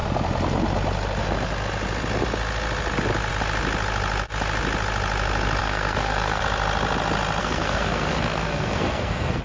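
Toyota Land Cruiser SUV's engine running steadily as it pushes through deep snow. The sound drops out briefly about halfway and falls away sharply near the end.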